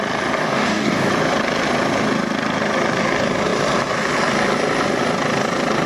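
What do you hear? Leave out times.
Rescue helicopter hovering low overhead, its rotor and turbine engine running loud and steady, with a few held tones in the noise.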